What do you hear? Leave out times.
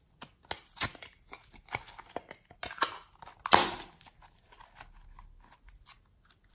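Glossy slime being peeled and stretched out of small plastic containers by hand.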